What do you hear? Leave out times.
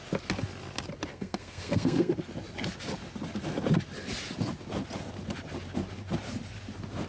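Plastic-framed cabin air filter being slid and pushed by hand into its plastic housing, with irregular scraping, rustling and sharp plastic clicks and knocks.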